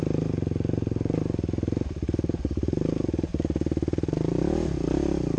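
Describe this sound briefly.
2011 Husqvarna TE 449 single-cylinder four-stroke dirt bike engine running under way, its pitch rising and falling with the throttle. A few sharp knocks and clatter come through as the bike goes over bumps.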